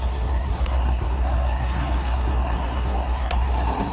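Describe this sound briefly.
Low rumble of a train still out of sight, slowly growing louder as it approaches, with a few faint clicks and bird chirps.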